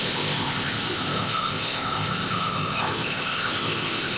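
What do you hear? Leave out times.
Wimmer horizontal band sawmill running, its band blade sawing lengthwise through a large log: a steady machine noise with the hiss of the cut.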